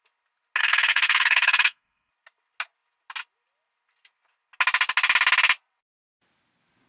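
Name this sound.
impact driver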